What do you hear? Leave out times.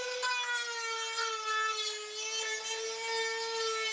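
Dremel rotary tool running at high speed with a steady whine while grinding burrs off the edge of a freshly hole-sawn hole in the vehicle's sheet-metal inner guard. Its pitch dips briefly a couple of times under load.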